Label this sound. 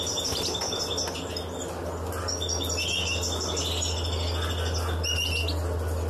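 goldfinch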